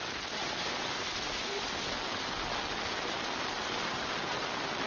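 Steady rain falling, an even, dense hiss of drops.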